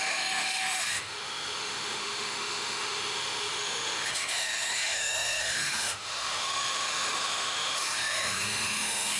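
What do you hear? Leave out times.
Cordless angle grinder running and cutting into the sheet-metal edge of a car's wheel arch.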